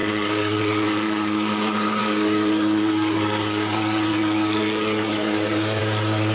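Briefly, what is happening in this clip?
Portable thermal fogging machine running, a loud, steady buzzing drone with a hiss on top, as it puts out insecticide fog.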